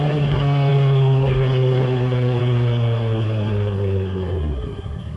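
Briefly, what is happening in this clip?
Inline-four sport motorcycle running steadily on the move with a rush of wind.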